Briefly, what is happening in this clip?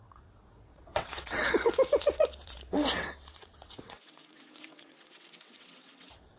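Men laughing.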